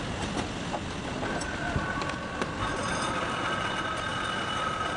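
Matchstick-making machinery running steadily with a dense mechanical rumble and a few clicks. Steady high whining tones come in about one and a half seconds in and grow stronger near the middle.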